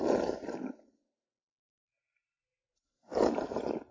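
Someone slurping thin rice porridge from the rim of a bowl: two slurps about a second long each, the first at the start and the second about three seconds in.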